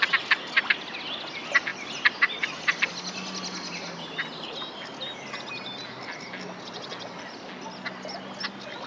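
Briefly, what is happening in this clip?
Great crested grebes calling.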